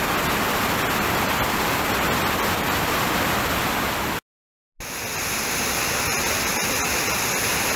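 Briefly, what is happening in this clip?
Small rocky stream cascading over boulders.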